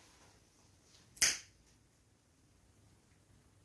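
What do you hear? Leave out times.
Small pet nail clippers snipping through a cat's claws.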